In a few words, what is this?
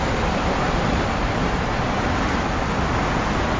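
wind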